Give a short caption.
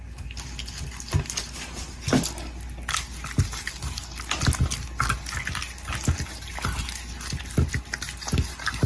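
Gloved hand working a wet, oily seasoning paste into a whole fish in a glass baking dish: faint, irregular wet smacks and clicks, a few louder ones scattered through.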